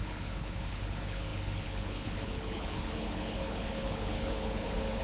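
Bucher CityCat compact vacuum street sweeper running as it sweeps a paved path: a loud, steady machine drone with several steady humming tones over it.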